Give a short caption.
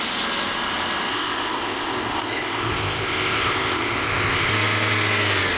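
A van driving along a snow-covered road.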